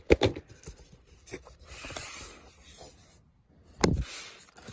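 Plastic ring binders and album pages being handled and shifted: a few sharp clicks and knocks, a stretch of rustling and scraping about two seconds in, and a louder knock about four seconds in as a binder cover is lifted.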